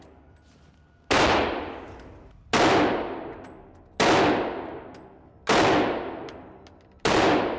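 M1 Garand semi-automatic rifle in .30-06 firing five shots in steady succession, about one every one and a half seconds. Each shot echoes and fades slowly in an indoor range, with light metallic clinks between shots.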